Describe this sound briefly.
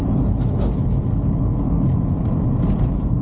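Dacia Duster heard from inside the cabin while driving: a steady low rumble of engine and tyres with a faint engine hum.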